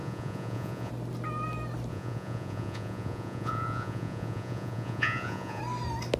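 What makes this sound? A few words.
cat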